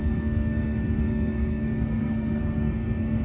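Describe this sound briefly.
Steady jet engine and airflow noise inside the cabin of a Boeing 737 climbing after takeoff: a constant low rumble with a steady hum and a higher whine held over it.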